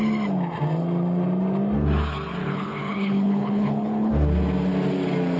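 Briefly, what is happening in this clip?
Toyota Supra's 2JZ-GTE twin-turbo straight-six revving hard through a drift, with tyres squealing; the engine note dips and climbs several times.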